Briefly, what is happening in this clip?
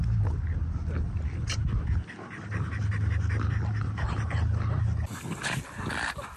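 French bulldog panting, with scattered short rustles and clicks.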